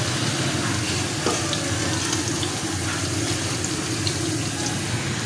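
Pakoras frying in hot oil in a wok, with faint scattered crackles and spits of the oil over a steady low rumble.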